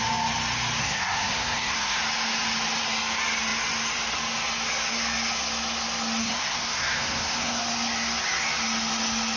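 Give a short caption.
Steady low hum and hiss of a small motor running, with a few faint short chirps.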